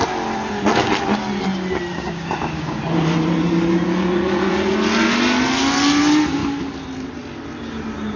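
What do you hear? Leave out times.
Racing car engines running at speed, their pitch rising and falling in long sweeps as cars come and go.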